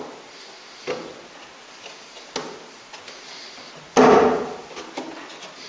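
A fist strikes the top plywood plate of a slider blast gate once, about four seconds in: a single loud thump. Before it come a few light wooden clacks as the plates are handled and fitted together.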